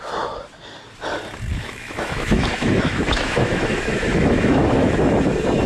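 Mountain bike rolling along a dirt singletrack, heard from a handlebar camera: tyre noise over dirt and leaf litter mixed with wind rumble on the microphone. It turns louder and steadier about two and a half seconds in.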